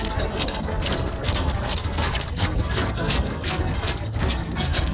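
Rapid, fairly regular mechanical clicking, several clicks a second like a ratchet or gears, over a steady low rumble.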